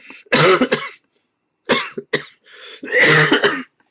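A man coughing in bouts: a hard burst about half a second in, two short coughs near two seconds, and another long burst around three seconds in.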